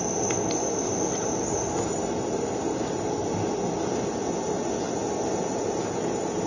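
5V ultrasonic mist-maker (humidifier) module running in a tub of water, giving a steady high-pitched whine that jumps higher and louder about one and a half seconds in, over a low steady hiss.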